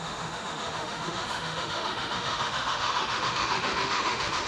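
Model freight train, a steam locomotive hauling hopper cars, rolling past on the track: a steady rolling rush with a fast, even clatter from the wheels, loudest about three to four seconds in as the cars pass closest.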